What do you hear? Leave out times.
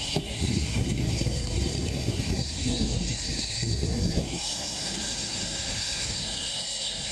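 Zipline trolley pulleys whining along the cable under heavy wind rush on the microphone.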